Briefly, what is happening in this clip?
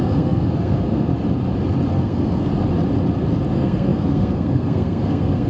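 Steady cabin noise inside an Airbus A320 climbing after takeoff: jet engine and airflow noise heard from a seat by the wing, deep and even, with a faint steady hum running through it.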